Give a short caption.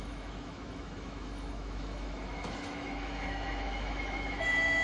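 Kawasaki–CSR Sifang C151B metro train heard from inside the car while running between stations: a steady rumble and hiss of the moving train.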